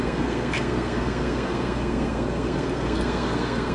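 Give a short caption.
A steady rushing noise, with a few light clicks of a metal fork against a plate.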